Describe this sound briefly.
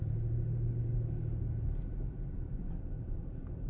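Car engine and road noise heard from inside the cabin while driving: a steady low rumble.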